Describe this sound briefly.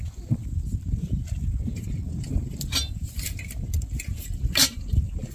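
Clinks and knocks of metal utensils and firewood against an iron saj griddle as flatbread is baked and the wood fire under it is stoked.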